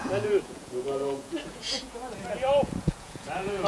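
Men's voices calling out in short, faint shouts across a football pitch, with a single sharp knock about two and a half seconds in.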